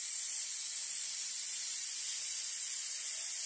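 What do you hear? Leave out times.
Garden hose spray nozzle spraying a fine mist of water over plants: a steady hiss.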